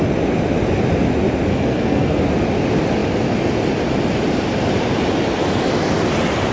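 Ocean surf washing in around the angler, a steady low rushing noise.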